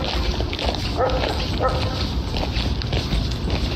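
A dog barking faintly, three short barks: one at the start, then two more between one and two seconds in.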